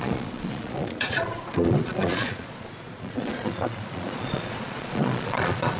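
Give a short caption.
Irregular clinks and knocks of bricks and a trowel during bricklaying.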